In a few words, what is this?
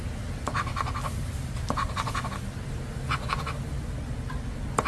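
scratch-off ticket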